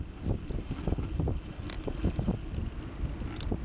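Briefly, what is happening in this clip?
Wind rumble on the camera's microphone, with constant rattling and knocking from the ride over a concrete footpath.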